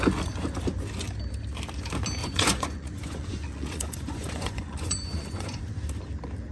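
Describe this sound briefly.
Scattered metallic clinks and knocks of tools and parts being handled during an engine pull, some with a brief ring.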